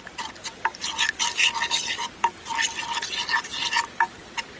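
A metal fork stirring boiled, chopped nettles and flour in a frying pan, scraping and clicking against the pan in quick, repeated strokes, with two sharper clinks near the end.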